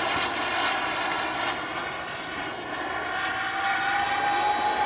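Radio-controlled model jet's engine whining steadily as the plane flies overhead, easing off a little midway and growing louder again near the end.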